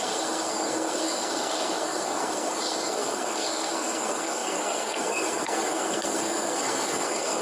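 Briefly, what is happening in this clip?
Steady high-pitched insect drone over an even wash of background noise, with scattered short chirps throughout.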